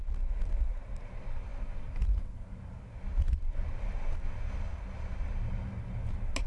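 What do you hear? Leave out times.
Downhill mountain bike running fast down a dry dirt trail, heard from a helmet-mounted camera: a steady low rumble of wind on the microphone and tyres on dirt, with small rattles and clicks from the bike.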